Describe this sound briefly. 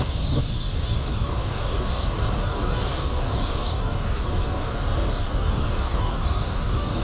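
Steady wind rumble on the camera microphone and tyre noise from a road bike being ridden.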